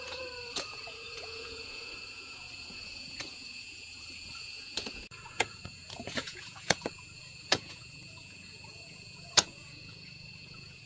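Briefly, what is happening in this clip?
Steady insect chorus of crickets or cicadas, faint and high-pitched.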